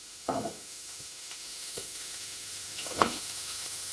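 Cauliflower florets frying in hot oil in a stainless steel frying pan, a steady sizzle that grows a little louder. Two sharp metallic knocks, about half a second and about three seconds in, as the pieces are moved around the pan.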